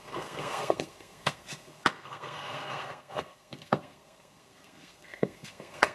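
Rotary cutter trimming fabric along an acrylic ruler on a cutting mat: a soft continuous cutting noise through the first half, with scattered light clicks and taps of the cutter and ruler.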